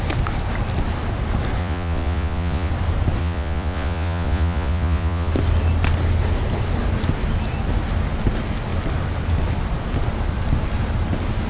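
Crickets trilling steadily, one high continuous chirring with brief breaks, over a low rumble.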